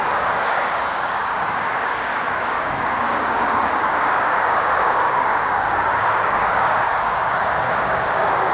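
Jet engines of an Embraer E-Jet regional airliner running as it rolls along the runway: a steady, even rush of engine noise.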